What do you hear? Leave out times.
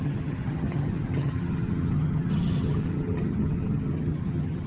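Road traffic at a junction: cars driving past with their engines making a steady low rumble.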